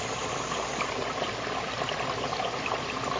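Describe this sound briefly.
Mountain stream running steadily over rocks, an even rush of water, with a steady high-pitched insect drone above it.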